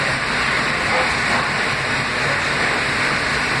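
Steady interior noise of an R160A subway car with Alstom propulsion riding on the line: an even rumble and rush of wheels and car body, without breaks.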